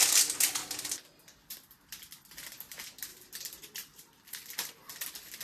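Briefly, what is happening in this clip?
Feastables Deez Nutz chocolate bar wrapper crinkling and crackling in the hands as it is twisted and pulled at to get it open, in irregular bursts.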